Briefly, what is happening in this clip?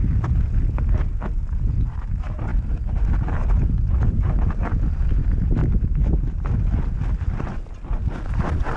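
Mountain bike descending rough dirt singletrack, heard from a helmet camera. Wind rumbles on the microphone, and the bike rattles and knocks over the bumps throughout.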